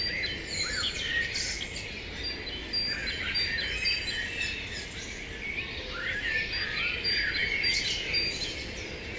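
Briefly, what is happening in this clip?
Birds chirping and singing over a low steady outdoor hiss, as a background ambience.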